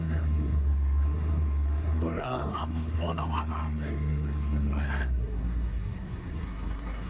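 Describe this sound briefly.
Ford van's engine running at idle, heard from inside the cab as a steady low rumble.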